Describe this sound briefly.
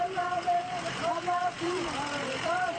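A single voice chanting in long phrases on a nearly steady pitch, the notes bending at the ends of phrases, in the manner of a Hawaiian oli.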